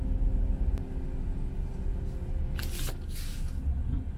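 Low steady rumble of a car's engine and road noise heard from inside the cabin in slow traffic, with two short hissing whooshes about two and a half seconds in.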